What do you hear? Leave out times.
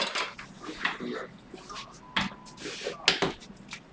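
Trading cards and plastic card holders being handled on a desk: rustling, with an irregular run of light clacks and taps.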